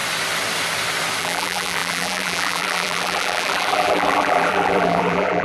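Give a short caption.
Dragster's 4.90-inch bore-space billet race engine running very loud at the drag strip.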